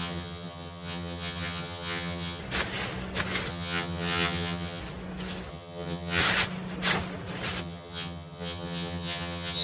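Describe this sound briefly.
Leafy branches rustling and twigs crackling in irregular snaps as they are pushed into a lattice of thin wooden poles to make a shelter wall.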